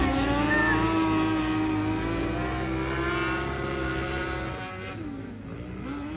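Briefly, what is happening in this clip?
Piaggio Ape three-wheelers drifting on a dirt track, their small engines revving up and down.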